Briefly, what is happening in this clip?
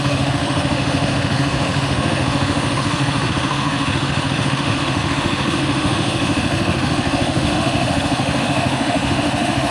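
Walking tractor's single-cylinder diesel engine running steadily under load, driving a rotary tiller through flooded paddy mud.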